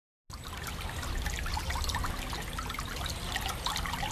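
Water trickling steadily over a low rumble, starting about half a second in after a moment of dead silence.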